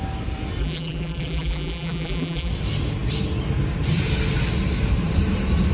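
Steady low rumble and hiss of an approaching NSW TrainLink D-set (Mariyung New Intercity Fleet) electric train, growing louder as it draws near, the hiss getting stronger about two-thirds of the way through.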